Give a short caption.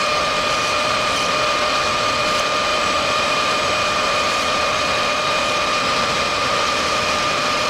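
Metal lathe running with its gear drive giving a steady whine while a carbide tool takes light turning cuts on a slender steel handle held only in the chuck, without tailstock support.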